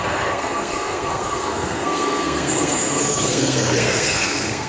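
ATR 72-600 turboprop airliner on landing approach passing low overhead. The sound of its engines and propellers builds to a peak about two to four seconds in, and a high whine drops in pitch as it goes over.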